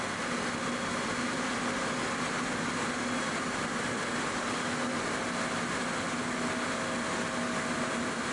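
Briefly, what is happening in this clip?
Steady, loud din of many Rieter G32 ring spinning frames with compact spinning units running, a constant hum under an even hiss.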